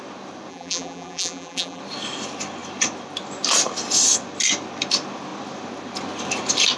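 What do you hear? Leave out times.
Cooked snail shells clicking and clinking against each other and the plate as fingers pick through a snail curry.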